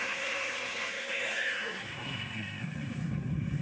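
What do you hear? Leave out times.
Handheld angle grinder with an orange abrasive disc whining at speed as it scrubs old windshield adhesive off a car's bare window frame.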